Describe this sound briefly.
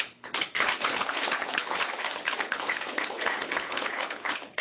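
Small audience applauding.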